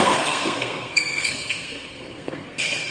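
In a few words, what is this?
badminton racket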